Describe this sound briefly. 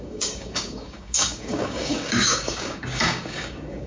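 Metal forks clinking and scraping against a ceramic serving plate while gathering ramen noodles: a handful of irregular sharp clicks.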